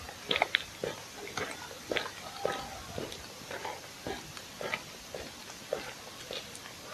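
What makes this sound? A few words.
clicks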